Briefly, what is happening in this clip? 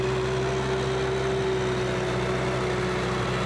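Kubota M6040SU tractor's diesel engine running steadily under load.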